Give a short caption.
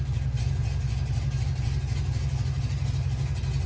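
Chevy Nova's engine, on a new Quick Fuel Brawler carburetor, idling steadily on its first run after a rebuild of the intake, valve covers and carb, with the ignition timing not yet set.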